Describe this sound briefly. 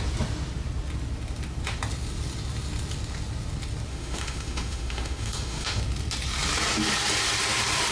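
Water poured into a hot frying pan of rice sautéed in butter.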